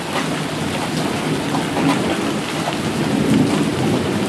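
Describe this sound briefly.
Thunderstorm: steady rain falling on wet pavement and lawns.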